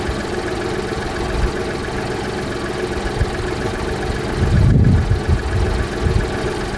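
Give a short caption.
Car engine idling steadily.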